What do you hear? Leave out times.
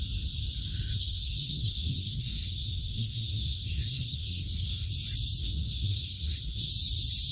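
Steady, high-pitched insect chorus over a low rumble.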